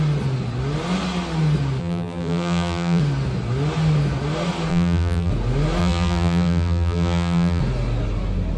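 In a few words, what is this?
car engine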